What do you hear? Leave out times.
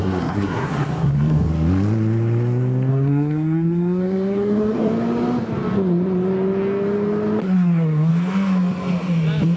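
Honda Civic Type R rally car's four-cylinder engine driven hard through the gears. The pitch climbs steeply in each gear and falls at every upshift, over and over.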